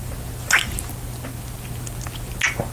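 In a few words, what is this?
mouth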